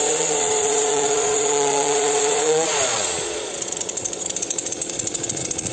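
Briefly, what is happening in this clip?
Titan TTL759CHN 40cc two-stroke petrol chainsaw running at high revs while lightly cutting into a log.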